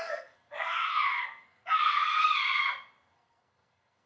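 A child screaming in play: three long, high-pitched screams about a second each, the last the loudest.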